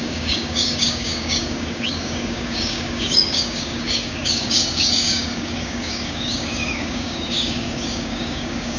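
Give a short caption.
Parrots calling.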